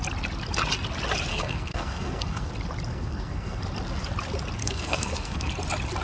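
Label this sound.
waves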